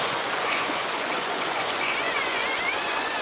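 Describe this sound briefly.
River water running steadily.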